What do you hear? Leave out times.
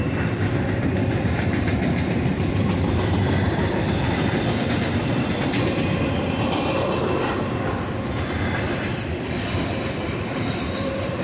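Union Pacific double-stack intermodal well cars rolling past: a steady rumble of steel wheels on rail with clicking over the rail joints and some wheel squeal on the curve.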